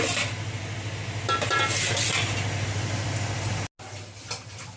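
Steel spoon clinking against a stainless steel pot and plate as fried potatoes are set on the chicken. There are several sharp, ringing clinks, mostly in the first two and a half seconds, over a steady low hum.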